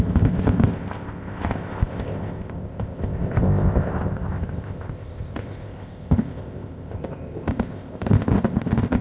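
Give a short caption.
Aerial fireworks display: shells bursting again and again with deep booms and crackling, sometimes several close together.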